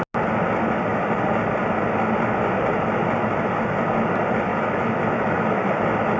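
Steady mechanical running noise, like an engine idling, with a brief total cut-out about half a second in.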